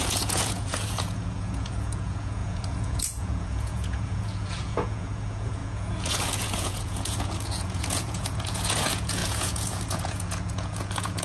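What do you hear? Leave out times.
Plastic courier mailer bags handled and pulled open, crinkling and rustling in several stretches, with a few sharp clicks along the way, over a steady low hum.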